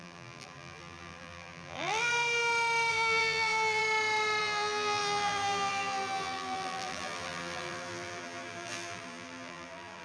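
Fire engine siren winding up sharply about two seconds in, then slowly falling in pitch and fading as it winds down. The truck's engine runs underneath.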